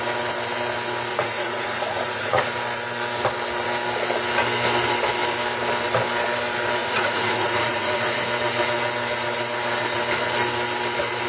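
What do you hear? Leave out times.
Electric mixer running at steady speed, its twin wire beaters whirring through egg and sugar as they are beaten until thick.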